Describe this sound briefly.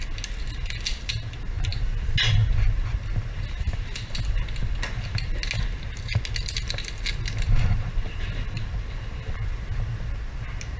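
Metal carabiners and rigging hardware clinking and rattling in scattered light clicks and knocks.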